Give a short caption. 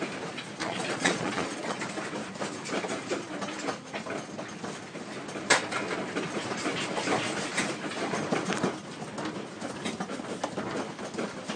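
Office furniture and loose objects rattling and clattering steadily as the building shakes in a strong earthquake.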